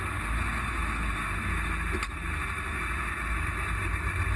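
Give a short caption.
Pulling tractor's engine running steadily, loud and close from a camera mounted on its roll cage.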